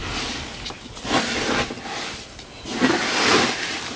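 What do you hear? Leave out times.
Cat rubbing its face against a rubber grooming brush and biting at the bristles: soft scraping, rustling strokes in several bursts.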